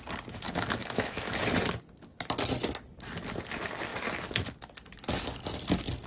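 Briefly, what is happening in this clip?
A handful of costume jewelry (metal bracelets, chains, beaded necklaces) being handled and set down in a heap, with irregular clinks and rattles of metal and beads over a steady rustling.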